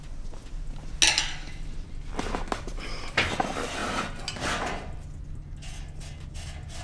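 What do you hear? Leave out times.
A Sirius Apollo carbon arrow with a Tuffhead Evolution broadhead being worked back out of a 17-gauge steel plate by hand. Irregular scrapes, clicks and knocks of the shaft and head against the steel as it is forced out, over a low steady hum.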